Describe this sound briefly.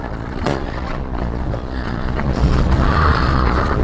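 Mountain bike ridden fast down a rough trail: tyres rolling over dirt and rock under a steady low rumble, with frequent clatter and knocks from the bike.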